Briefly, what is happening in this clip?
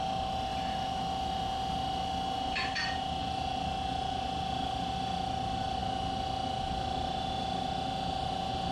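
QuickJack portable car lift's electro-hydraulic pump running with a steady hum as it raises the car.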